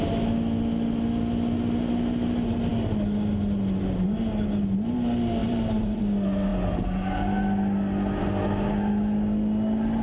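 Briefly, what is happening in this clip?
Honda S2000's four-cylinder engine running hard at high revs, heard from inside the cabin over road and wind noise.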